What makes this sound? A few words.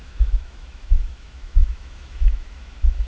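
footsteps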